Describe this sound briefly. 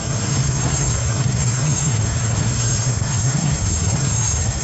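Steady, unbroken high-pitched buzz of insects, with a continuous low rumble underneath.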